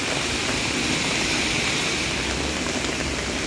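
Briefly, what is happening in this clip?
Heavy rain and storm runoff rushing across the road and over street drain grates clogged with litter: a steady rush of water. A low rumble comes and goes.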